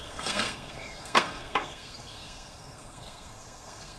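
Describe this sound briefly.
Outdoor ambience with birds chirping in short repeated calls over a steady background hiss.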